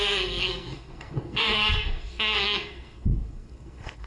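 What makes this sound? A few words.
human voice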